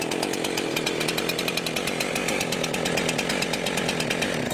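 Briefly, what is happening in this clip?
Jonsered 2165 two-stroke chainsaw running steadily.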